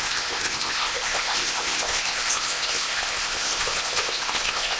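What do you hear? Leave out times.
Steady water ambience, an even hiss of streaming or falling water with fine patter, unbroken throughout, with a faint wavering low hum beneath it.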